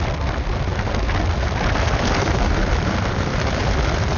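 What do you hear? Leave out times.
Ford pickup driving along a dirt road: steady tyre noise with a fine gravel crackle, and wind noise.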